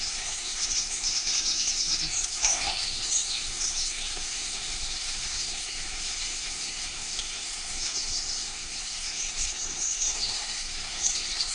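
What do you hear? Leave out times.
Food frying in a hot pan with a steady sizzle, with birds chirping now and then in the background.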